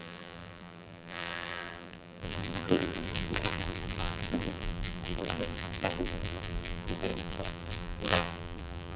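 A soft breath, then from about two seconds in, rapid irregular ticking of bicycle freewheels as two bicycles are pushed along, with footsteps and a few louder clicks.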